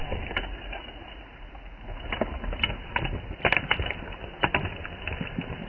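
Footsteps on dry stubble and grass, faint and irregular, a few steps a second, with light rustling.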